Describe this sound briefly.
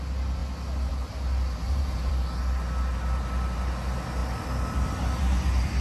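Class 158 diesel multiple unit approaching and drawing alongside, its underfloor diesel engines running with a steady low drone that grows louder as the train comes close.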